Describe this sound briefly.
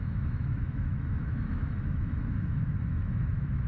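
Honda CT125 Trail motorcycle cruising at a steady speed on a sealed road: a constant rush of wind on the microphone over the drone of the engine and tyres.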